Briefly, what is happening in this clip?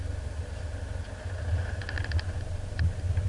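Four-wheel drive's engine running low and steady as it crawls over a rutted dirt track, with scattered knocks and rattles from the vehicle jolting over the ruts.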